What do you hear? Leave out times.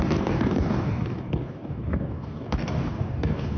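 Fireworks display.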